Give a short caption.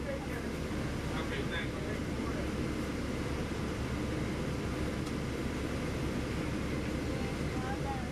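Interior of a 2009 NABI 416.15 40-foot transit bus under way: a steady low drone of engine and drivetrain.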